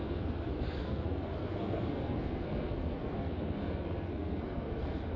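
Motorcycle engine running as it rides over a rough stony track, mixed with the steady roar of a fast-flowing mountain river alongside.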